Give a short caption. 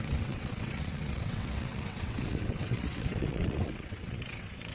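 Rotakt RO75RS 7 HP petrol motor hoe running steadily under load as it tills hard ground, its engine note steady with a rattle from the working tines.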